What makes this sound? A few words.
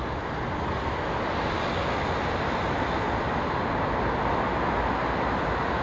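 jet airliner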